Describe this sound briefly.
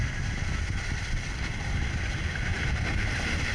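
Steady hiss and scrape of a rider sliding down packed snow on a groomed ski slope, with wind on the microphone.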